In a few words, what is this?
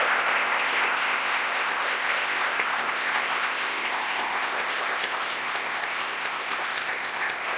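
applause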